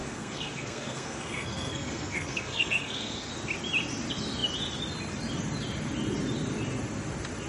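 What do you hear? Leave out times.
Woodland birds chirping.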